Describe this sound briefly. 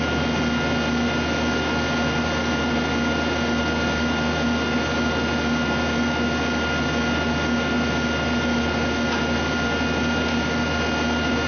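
A steady hum with a few pitched tones.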